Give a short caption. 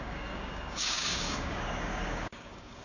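Automatic quilt roll-packing machine running with a steady factory hum.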